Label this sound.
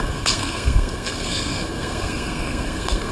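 flashlight switch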